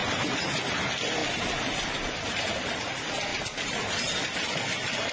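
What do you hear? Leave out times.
Heavy hail falling: a dense, steady clatter of many hailstones striking the ground and hard surfaces, thick with small individual hits.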